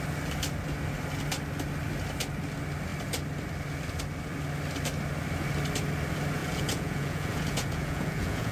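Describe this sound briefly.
Bells 4000 firewood processor running under load: a steady engine and hydraulic drone, broken by frequent sharp cracks and knocks as ash logs are split on the 8-way wedge and the splits clatter down.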